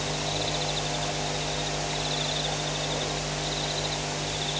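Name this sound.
cricket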